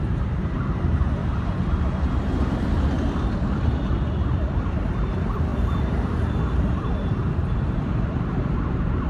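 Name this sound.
traffic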